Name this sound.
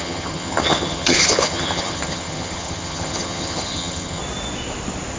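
footsteps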